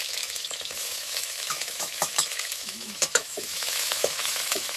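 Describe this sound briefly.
Sliced onions frying in hot oil in a kadhai (wok) over a wood fire.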